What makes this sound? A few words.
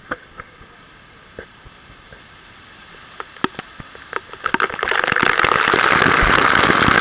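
waterfall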